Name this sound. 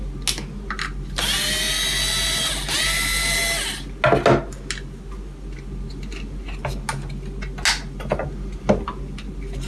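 cordless drill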